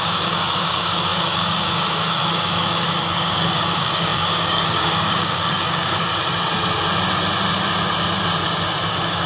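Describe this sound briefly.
Crawler bulldozer's diesel engine running steadily under load as it pushes soil, with a steady high whine over the engine.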